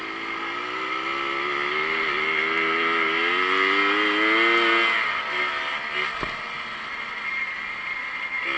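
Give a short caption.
Small two-stroke moped engine running under way.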